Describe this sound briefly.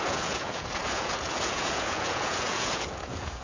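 Heavy wind rushing over the microphone, mixed with road and engine noise from a vehicle travelling at highway speed.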